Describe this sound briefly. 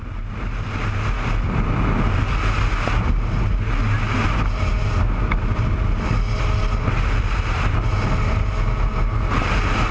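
Wind rushing over a helmet-mounted camera on a motorcycle at highway speed, with the engine and road noise underneath.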